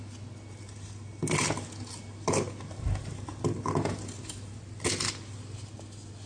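Chopped onion pieces dropped by hand into a stainless steel mixer-grinder jar, making a handful of short, light knocks against the steel a second or so apart.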